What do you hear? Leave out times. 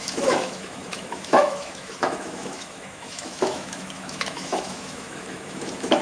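A wooden spatula stirring thick, wet chicken masala in a pressure cooker pot. Irregular wet squelching and scraping.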